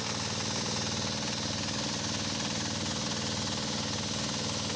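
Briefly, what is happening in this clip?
Single-cylinder stationary diesel engine running steadily under load, driving a JF 50 Maxxium forage chopper that chops whole green corn plants for silage, with an even, rapid knocking beat.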